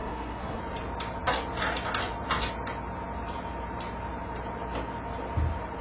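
Scattered sharp clicks and taps of metal and plastic computer parts being handled inside a PC case as a graphics card is lined up and seated in its expansion slot, about eight in all, irregularly spaced.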